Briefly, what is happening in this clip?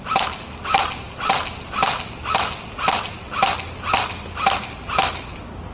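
Battery-powered Classic Army MP5A2 airsoft electric gun firing at a cell phone.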